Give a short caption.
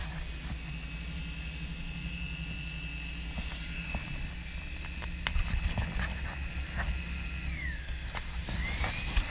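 Boat underway at sea: a steady low engine rumble mixed with wind and rushing water on the microphone.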